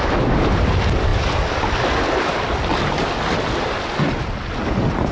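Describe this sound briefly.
Wind buffeting the microphone over water rushing and splashing against a windsurf board while it sails.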